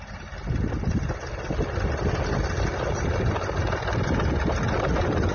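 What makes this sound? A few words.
tractor engine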